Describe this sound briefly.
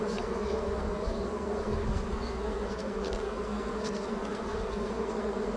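Honeybees from an opened hive humming steadily, many bees buzzing together at a calm, even pitch.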